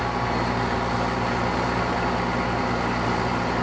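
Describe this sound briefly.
A fishing boat's engine running steadily under way, with wind and water noise.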